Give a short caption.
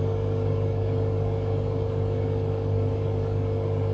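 Hotpoint Aquarius WMA32 front-loading washing machine running on its spin programme before reaching full spin: the motor turns the drum slowly with a steady, even hum, sounding quite smooth.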